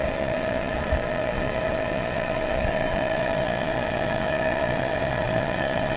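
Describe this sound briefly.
Electric heat gun running steadily.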